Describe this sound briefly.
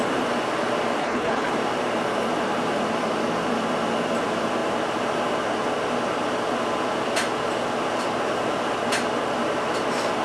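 Interior running noise of an Isuzu Erga Hybrid (QSG-LV234N3) city bus.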